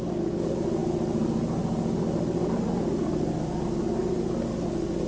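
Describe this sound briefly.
A steady engine drone that holds one pitch, with a low hum beneath it.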